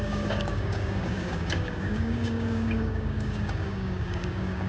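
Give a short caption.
On-board sound of an ADL Enviro400 MMC double-decker bus under way. The engine drone rises and falls in pitch as the bus accelerates and changes gear, against a constant rattle and clicking of the interior fittings.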